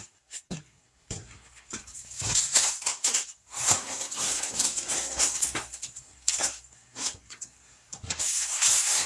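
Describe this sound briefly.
Thin wood wall paneling being pried and pulled off the wall: scattered knocks, cracks and scraping.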